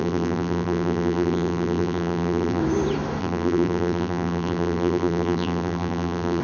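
Soft, short, low calls repeated about six times, with a few faint high bird chirps over a steady low hum.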